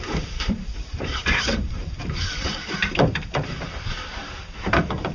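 Irregular scraping, rubbing and knocking of a metal propeller shaft being worked in its tube in the boat's hull, the tube's bearing removed and dirt inside it.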